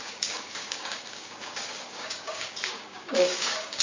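Crackling and rustling of a rolled-up textured placemat being unrolled and flexed open by hand, in a series of small irregular crinkles.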